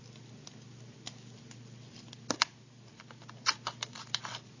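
Small sharp clicks from duct tape and scissors being handled: two close together about halfway through, then a quick run of about six near the end, over a steady low hum.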